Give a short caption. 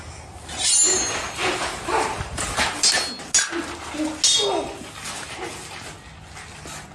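A scuffle: running footsteps on a dirt floor.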